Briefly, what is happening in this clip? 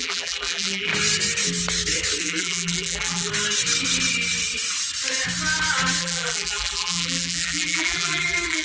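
A wooden tabletop being sanded by hand with a folded sheet of sandpaper: quick back-and-forth rubbing strokes in an even rhythm.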